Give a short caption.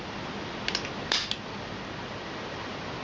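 Sharp metallic clicks and clacks from a brass padlock, its key and the picks being handled: about a dozen irregular clicks, a few of them much louder than the rest.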